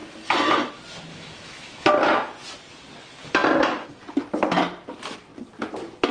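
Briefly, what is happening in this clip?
Metal-legged bar stools being lifted off a wooden counter and set down on the floor.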